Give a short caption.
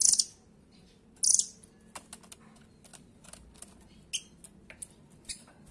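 Blue nuthatch giving short, sharp, high-pitched call notes, singly and in quick pairs, at irregular intervals, with light clicks in between from the bird moving about its cage.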